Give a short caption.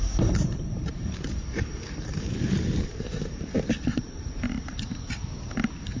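Crickets trilling steadily, with a few dull thumps and knocks breaking in.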